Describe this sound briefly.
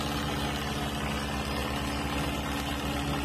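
Diesel tractor engine running steadily.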